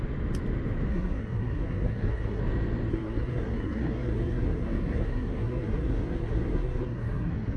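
Honda PCX 160 scooter running at highway speed, its single-cylinder engine and CVT (fitted with an aftermarket pulley set) droning steadily under heavy wind rush on the camera's microphone.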